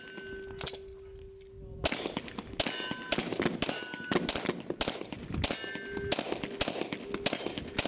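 A string of rapid handgun shots, about fifteen, with a short pause after the first two. Many shots are followed by the high ringing clang of a steel plate target being hit.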